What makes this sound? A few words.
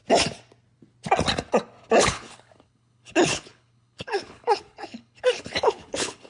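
dog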